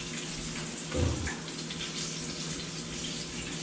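Pieces of bluefish frying in oil in a pan, a steady sizzle, with a soft knock about a second in as tongs move them.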